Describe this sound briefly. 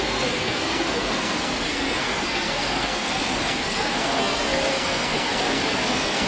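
Artificial indoor waterfall: water running steadily down a stepped stone cascade, a constant rushing splash. Faint voices sound under it.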